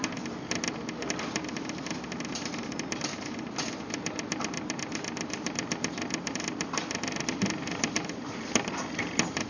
Poznan, Piatkowo, Sobieskiego tram loop - restless window
a rattling window in a tram car